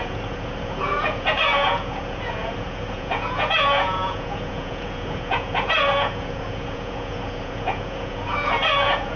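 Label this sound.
chicken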